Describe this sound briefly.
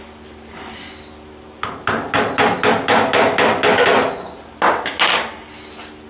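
Metal pick knocking and clicking against the metal of a tiller's tine-shaft oil seal as it is pried out of the gearbox housing. There is one sharp knock.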